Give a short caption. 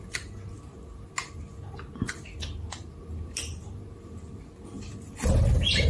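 Budgerigar chirping and chattering while it plays with hanging toys.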